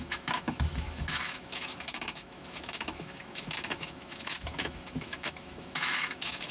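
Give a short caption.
Rapid clinking and scraping of tile-setting work: a steel trowel in thinset, porcelain tiles being set and plastic tile-leveling clips and wedges being handled.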